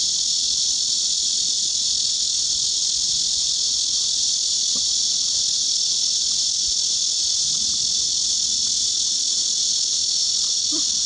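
A steady, high-pitched chorus of insects that drones on without a break.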